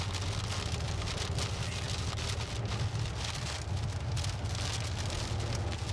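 Rain from a tornado's rear-flank downdraft pelting the windshield and roof of a moving car, heard from inside the car as a dense patter of drops over the car's steady low rumble.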